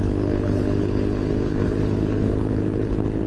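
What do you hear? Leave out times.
Motorcycle engine running at steady revs: an even drone that holds one pitch throughout.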